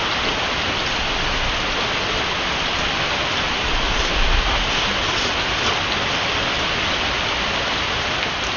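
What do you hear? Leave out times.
Steady rain falling.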